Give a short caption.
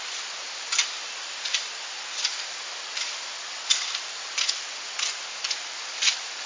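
A string of sharp, light clicks or snaps at irregular intervals, often in quick pairs.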